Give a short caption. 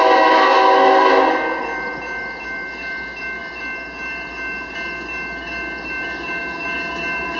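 Diesel locomotive air horn on an approaching BNSF freight train.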